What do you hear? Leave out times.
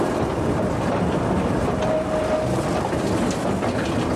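A narrow-gauge light railway train running, heard from an open carriage: the steady clatter and running noise of the carriage wheels on the track, with short faint squeals now and then.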